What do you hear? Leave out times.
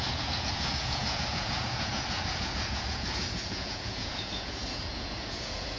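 A BNSF intermodal freight train's flatcars loaded with truck trailers rolling past: steel wheels on the rails making a steady low rumble that swells and eases slightly as the cars go by.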